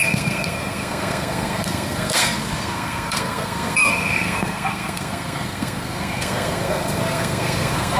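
Outdoor football practice field sound: voices of players and coaches at a distance, with a short whistle blast just after the start and another about three and a half seconds in. A single sharp smack comes about two seconds in.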